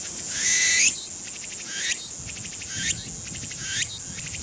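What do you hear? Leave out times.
Tsukutsuku-boshi cicada (Meimuna opalifera) singing: a steady high buzz.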